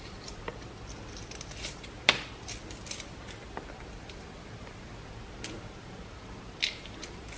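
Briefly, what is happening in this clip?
Hard-boiled egg being peeled by hand: scattered small cracks and crinkles of breaking eggshell.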